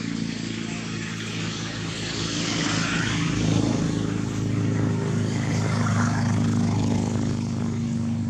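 A steady low drone like a running engine, with a hiss over it that swells about two and a half seconds in and again about five and a half seconds in.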